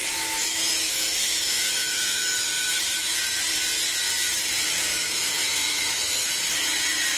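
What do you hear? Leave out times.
Handheld angle grinder with an abrasive cut-off disc cutting through a bundle of steel reinforcing rods (rebar): a loud, continuous grinding screech of disc on metal.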